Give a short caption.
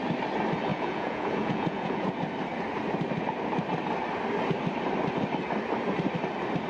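Rajdhani Express passenger coaches rushing past at speed close by: a loud, steady rumble of wheels on rail with rapid clickety-clack as the wheels cross the rail joints.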